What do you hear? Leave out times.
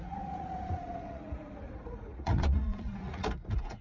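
A Tesla Model X's powered door closing: a couple of knocks.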